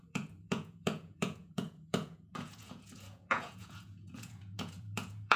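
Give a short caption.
Stone pestle (ulekan) pounding and grinding a chili, garlic and candlenut spice paste in a cobek mortar.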